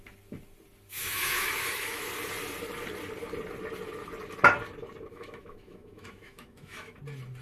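Water poured from a steel jug into a hot, steaming stainless-steel soup pot: a loud rushing hiss that starts suddenly about a second in and slowly fades, with one sharp metal clank of the jug against the pot about halfway through. Quieter scraping of stirring in the pot follows near the end.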